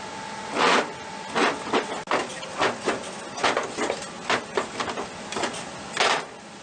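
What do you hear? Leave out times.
Heavy cedar slab table being shoved and dragged across a wooden trailer deck: an irregular run of sharp scrapes and knocks.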